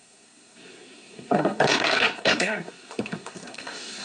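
A handful of AA batteries spilling out and clattering onto a wooden tabletop: a quick run of hard rattling knocks starting about one and a half seconds in and lasting about a second.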